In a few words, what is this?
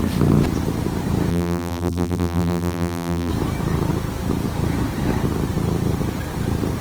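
cat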